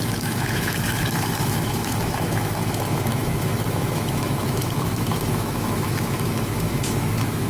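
Hot water poured from a kettle into a metal saucepan onto bouillon cubes: a steady splashing fill over a constant low hum, with a couple of sharp clicks near the end.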